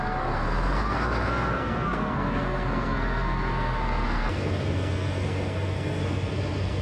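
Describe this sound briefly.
Cat D6H Series II bulldozer's diesel engine working under load while it pushes dirt, its low note stepping up and down several times as the load and speed change. A higher whine glides up and down over the engine.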